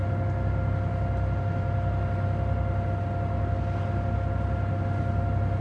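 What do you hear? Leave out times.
Steady low drone of a large ship's engines, with a few constant higher hums over the rumble.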